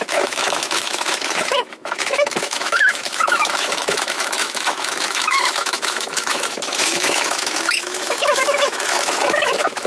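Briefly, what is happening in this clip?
Christmas wrapping paper rustling and crinkling as it is folded and pressed around a gift box, with a few short high squeaks among the crackle.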